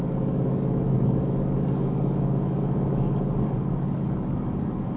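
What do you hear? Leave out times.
Car engine and road noise heard from inside the cabin, a steady low hum whose pitch and loudness drift as the car speeds up and slows on a winding road.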